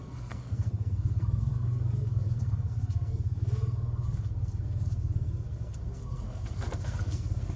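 A low, steady engine drone comes in suddenly about half a second in and keeps running, with soft cooing calls over it. Near the end there is a brief crackling, like a plastic water bottle being handled.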